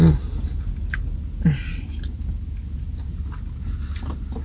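Close-up chewing of a soft, creamy dessert (baklava cheesecake), with scattered small wet mouth clicks and a short hum of the voice about one and a half seconds in, over a steady low rumble.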